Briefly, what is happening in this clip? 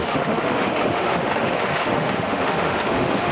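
Running noise of a train hauled by a British Rail Class 25 diesel locomotive at speed, heard from an open window just behind it: loud, steady rushing wind on the microphone mixed with the locomotive and wheels on the rails.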